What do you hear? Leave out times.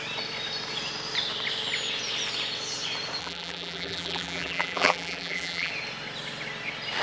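Wild birds singing and calling over a low steady background.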